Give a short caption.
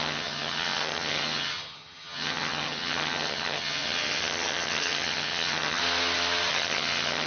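Zhiyun Crane 2 gimbal's motors, mainly the roll motor on the side, vibrating with a loud, steady buzz while the gimbal runs in inverted (upside-down) mode: a fault of this unit that starts as soon as it is switched to inverted mode.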